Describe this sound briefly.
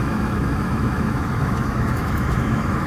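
Steady low hum and rushing air noise of a fan running at the repair bench, unchanging throughout.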